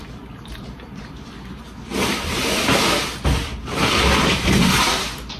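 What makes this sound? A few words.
paper wrapper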